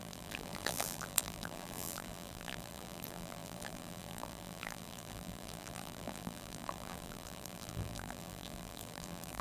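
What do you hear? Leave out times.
Maltese dog gnawing and chewing a dog chew: faint, scattered crunches and clicks of teeth.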